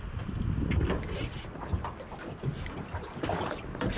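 Wind buffeting the microphone over a low rumble aboard a small boat, with irregular knocks and short clicks as a spinning rod and reel are worked against a hooked fish; the heaviest thump comes about a second in.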